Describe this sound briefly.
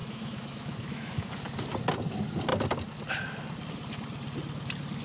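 Boat motor running steadily at trolling speed.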